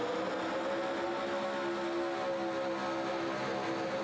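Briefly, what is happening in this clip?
Pro Stock mini pulling truck engine running at full throttle under load as it drags the pulling sled, its pitch wavering.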